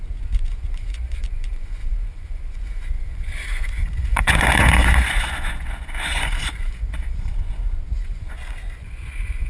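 Longboard wheels rolling on asphalt as riders pass the camera, with one loud, brief rush about four and a half seconds in as a board passes close by, over a steady low wind rumble on the microphone.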